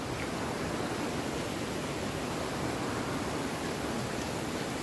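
Steady rushing of a fast river tumbling over boulders, with rain falling.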